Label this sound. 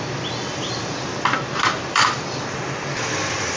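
spoon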